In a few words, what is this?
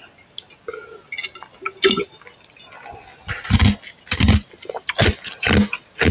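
chewing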